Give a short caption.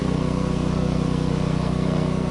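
Earthquake Victory rear-tine tiller's small gas engine running under load as the tines churn hard, compacted clay soil. The engine note holds steady, with a few shifts in pitch and loudness as the load changes.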